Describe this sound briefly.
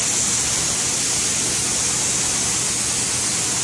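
Compressed-air spray gun with a siphon-feed cup, spraying finish: a loud, steady hiss of atomising air.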